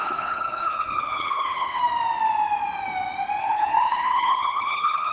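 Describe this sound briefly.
Fire engine siren wailing, sweeping slowly up and down in pitch.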